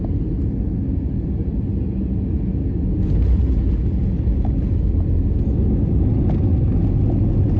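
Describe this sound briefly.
Cabin sound of an Airbus A320 with CFM56 engines landing.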